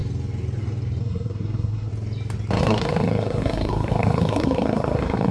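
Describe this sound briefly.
Motorcycle engines idling steadily, a low even hum.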